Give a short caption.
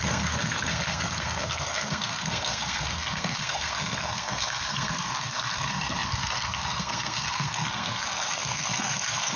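Small garden-pond fountain jets spraying and splashing steadily into the pond water.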